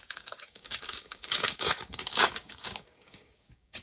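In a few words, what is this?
card pack wrapper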